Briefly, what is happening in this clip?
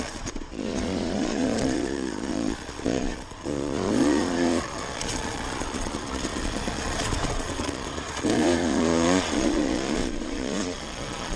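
KTM 300XC dirt bike's single-cylinder two-stroke engine revving up and down over and over as the throttle is worked on and off, with brief drops in between.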